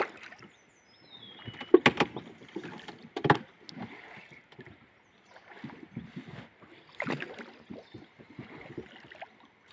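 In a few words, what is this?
paddle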